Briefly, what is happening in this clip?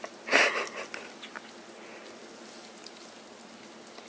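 Baby ferret licking and chewing paste from a stick pouch held in a hand: small wet clicks and smacks.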